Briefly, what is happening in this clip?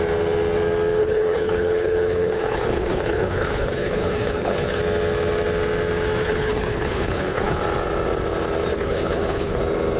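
Motorcycle engines running hard at high revs while riding side by side down a straight.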